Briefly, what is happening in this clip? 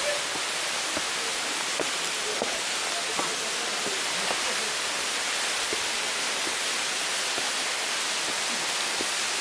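A steady hiss.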